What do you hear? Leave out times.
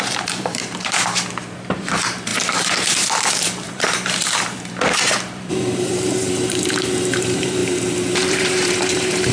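Plastic cling film and plastic meat trays crinkling and tearing in irregular bursts as they are unwrapped.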